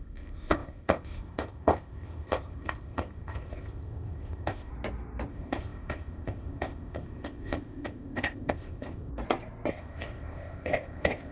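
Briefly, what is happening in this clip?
Dishes and metal utensils being handled and set down.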